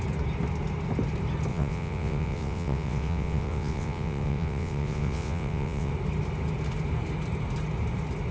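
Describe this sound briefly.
Cabin noise inside an Airbus A340-500 taxiing: its four Rolls-Royce Trent 500 engines running at low taxi power with the airframe's ground rumble, a steady low hum with a few steady tones over it.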